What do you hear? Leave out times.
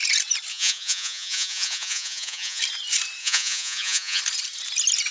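Clear plastic wrapping crinkling and crackling in irregular bursts as it is pulled off by hand.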